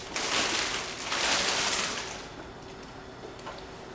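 Clear plastic bag crinkling and rustling as a vacuum sealer is slid out of it, in swells for about two and a half seconds, then only faint handling sounds.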